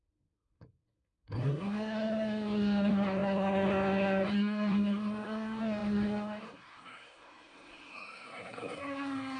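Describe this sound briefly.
Corded oscillating multi-tool plunge-cutting plywood, running with a steady buzzing whine.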